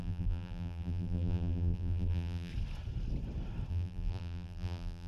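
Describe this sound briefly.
Wind buffeting the microphone of a mountain bike's action camera while riding, over the rumble of knobby tyres and the rattle of the bike on a rough forest trail.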